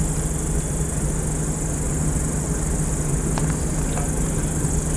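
Diamond DA42 Twin Star's two engines running steadily: a constant low hum over a wash of hiss.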